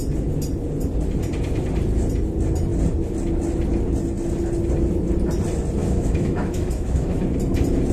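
Inside a Kyiv-12.03 articulated trolleybus under way: a steady low running rumble with a hum that holds for a few seconds mid-way, and scattered light clicks and rattles.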